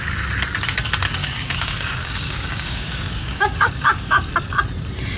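Plastic toy stunt car rolling and tumbling on concrete, its wheels and body rattling and clicking. In the middle comes a quick run of about seven short pitched chirps.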